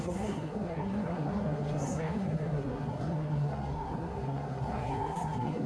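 Detroit Diesel 6V92 two-stroke V6 diesel engine of a 1991 Orion I bus droning steadily as the bus drives, heard from inside the passenger cabin. A higher whine comes in for a couple of seconds past the middle, and near the end the engine note rises.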